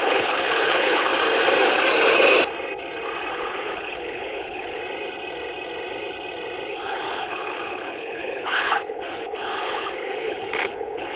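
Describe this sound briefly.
Heng Long 1:16 scale RC tank running: a steady rasping, mechanical noise from its small motors, gearbox and tracks.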